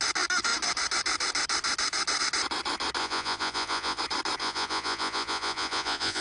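Spirit box sweeping through radio stations: a steady hiss of static chopped into rapid, even pulses, with faint snatches of broadcast voice now and then.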